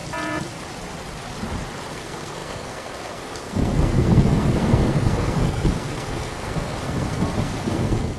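Steady heavy rain, with a rumble of thunder breaking in about three and a half seconds in and slowly dying away. The sound cuts off just before the end.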